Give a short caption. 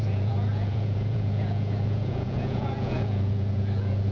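Cummins B Gas Plus natural-gas engine and Allison automatic transmission of a 2007 Eldorado National EZ Rider II transit bus, heard from inside the cabin as the bus gets under way.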